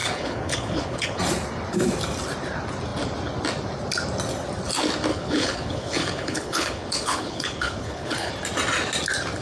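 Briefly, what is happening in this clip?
Close mouth sounds of someone chewing steamed oysters, with many short, irregular clicks and the scrape of a metal spoon against oyster shell.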